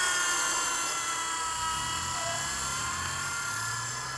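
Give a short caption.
WLtoys V912 radio-controlled helicopter in flight: a high electric whine from its motors and rotor that keeps wavering up and down in pitch as the throttle changes, growing louder and fainter as it moves about.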